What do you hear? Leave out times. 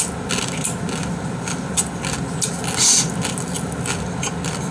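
Dry, uncooked instant cup noodles (Yukgaejang ramen) being eaten raw: scattered crisp cracks and crunches.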